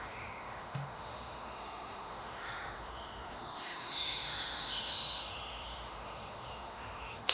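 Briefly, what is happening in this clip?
Woodland songbirds chirping and singing.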